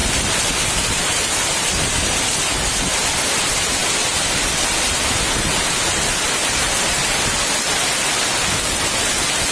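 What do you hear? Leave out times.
Hailstorm with heavy rain pelting roofs and the street, a loud, steady hiss with no let-up.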